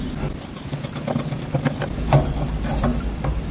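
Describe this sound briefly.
Screwdriver turning rusty screws in a cast-iron mechanical coin bank: small metal scrapes and clicks, with a few sharp taps of tool on metal.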